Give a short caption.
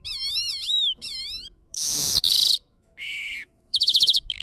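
Caged lark singing: a fast, varied run of phrases made of chirps, rapid trills and wavering whistled notes, broken by short pauses.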